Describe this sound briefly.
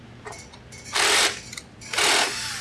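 Cordless drill/driver backing out screws from a DeWalt DW788 scroll saw's housing.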